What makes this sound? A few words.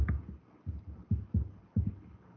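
thumps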